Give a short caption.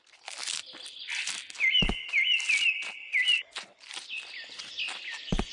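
Crunching, tearing chewing sounds of cattle eating green leaves.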